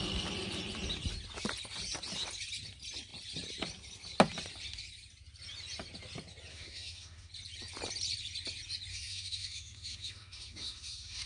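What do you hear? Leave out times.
Makita angle grinder with a disc carving into the dead wood of a Chinese elm trunk: a loud steady grinding with the motor's whine.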